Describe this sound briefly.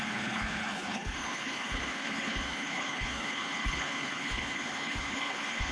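Philips HR7310 700 W food processor running steadily, its blade chopping a bowl of vegetables.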